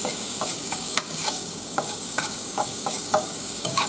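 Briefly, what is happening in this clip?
Peeled yabby tails sizzling steadily in hot butter and garlic in a non-stick frying pan. A fork stirs them with scattered clicks and scrapes against the pan.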